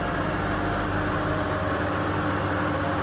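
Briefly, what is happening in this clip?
Truck engine running steadily, a low, even hum with a haze of road or motor noise.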